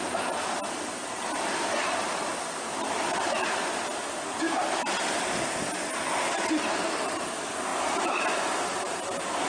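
Air rowing machine's flywheel fan whooshing, the rush of air swelling with each hard pull and easing on the recovery, about one stroke every one and a half seconds.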